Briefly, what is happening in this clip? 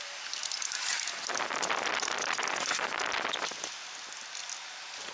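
Metal clinks, knocks and rattles from hand work on a car's exhaust pipes and fittings underneath the car, with two longer stretches of harsh scraping noise.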